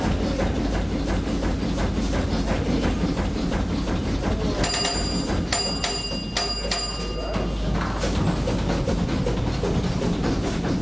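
Ship's steam engine running with a steady rhythmic beat. About four and a half seconds in, a small bell rings several times in quick succession over a couple of seconds.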